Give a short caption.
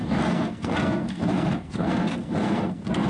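Traditional blacksmith working by hand.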